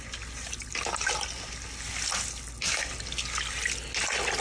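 Dark herbal liquid sloshing and dripping in a stainless steel pot as a wooden spatula stirs it, with scattered small splashes and knocks, the loudest cluster near the end.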